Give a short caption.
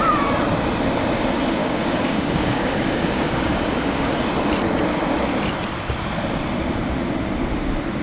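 River water rushing over rocks in a steady, even rush.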